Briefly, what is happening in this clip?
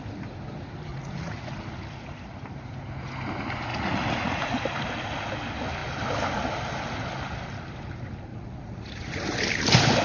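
Small waves of a calm sea breaking gently and washing up a sand-and-pebble beach.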